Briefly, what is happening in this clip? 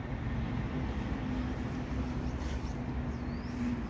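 Steady low outdoor rumble, as of traffic and wind on a street.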